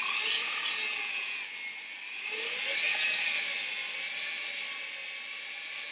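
Electric stand mixer whirring as its whisk beats meringue at speed, with a steady whine that swells louder about half a second in and again near the middle.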